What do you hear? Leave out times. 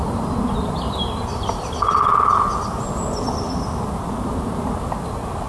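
Great spotted woodpecker drumming.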